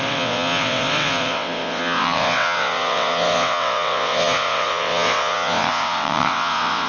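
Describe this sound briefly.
Two-stroke chainsaw cutting through ice, its engine note rising and falling continually as the chain works in the cut.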